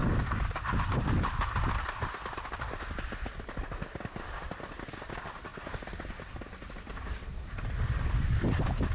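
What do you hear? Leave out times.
Snow scraping and chattering under a rider being towed up a T-bar surface lift over firm, rutted spring snow, with a continuous low rumble.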